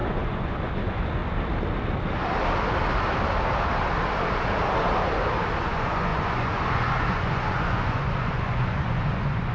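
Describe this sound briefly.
Falcon 9 first stage's nine Merlin 1D engines heard during ascent as a steady deep rumble.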